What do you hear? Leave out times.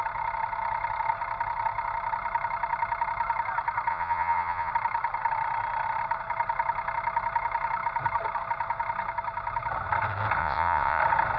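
Side-by-side UTV engine running under throttle.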